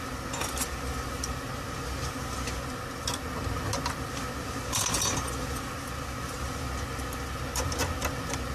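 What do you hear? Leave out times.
Scattered small metallic clicks and clinks from the clamps and rails of a rework station frame being adjusted around a laptop motherboard, over a steady faint hum.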